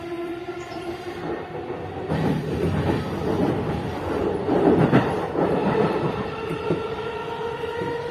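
E233 series electric train running at speed: its traction motors give a whine that rises slowly in pitch. From about two seconds in, a louder stretch of rumbling with wheels clattering over the rails lasts a few seconds.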